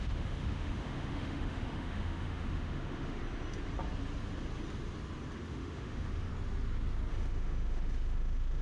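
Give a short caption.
Street traffic.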